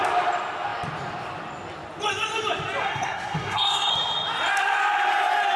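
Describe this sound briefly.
Volleyball rally in a sports hall: a few sharp hits of the ball among shouting voices.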